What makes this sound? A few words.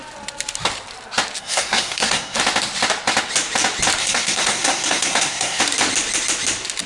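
airsoft gunfire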